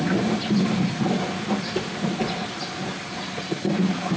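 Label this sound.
hill myna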